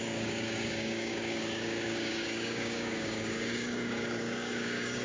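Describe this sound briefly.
Off-road 4x4 pickup's diesel engine held at steady high revs under heavy load as it ploughs through deep muddy water, with a constant rush of splashing spray.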